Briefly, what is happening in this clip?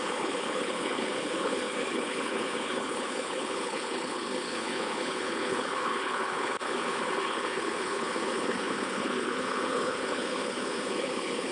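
Small Kamui cue-tip lathe running steadily, its motor and spindle giving an even mechanical whine with several steady tones, as a blade tool turns down a new cue tip on the spinning shaft.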